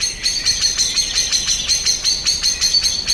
Cold summerday in forest, Taavi Tulev